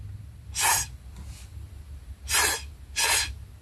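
Three short puffs of breath blown through a plastic drinking straw onto wet watercolor paint, one about a second in and two close together near the end.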